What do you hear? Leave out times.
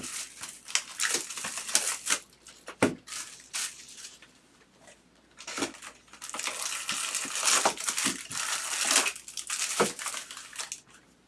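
Foil wrappers of Bowman baseball card packs crinkling and tearing as the packs are handled and ripped open, along with the rustle of the cardboard box.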